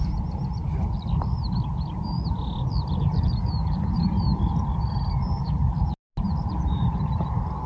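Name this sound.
birds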